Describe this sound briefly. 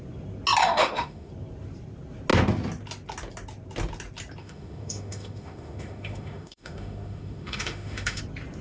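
A metal spoon clinking, tapping and scraping against a glass mixing bowl of egg batter and a plastic bowl of oats and flour, with many light clicks and a few sharp, louder clinks.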